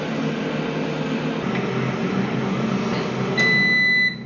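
Xiaomi Mi Smart Air Fryer running with a steady fan whir, then a single beep lasting under a second, signalling the end of the cooking program, after which the fan stops.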